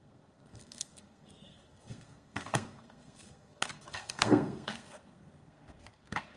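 Scattered light clicks and knocks of objects being handled in a small room, loudest about four and a half seconds in.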